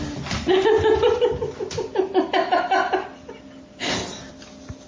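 A voice making a quick run of short, high-pitched repeated notes, about four or five a second, for two to three seconds. It is followed by a brief breathy rush about four seconds in.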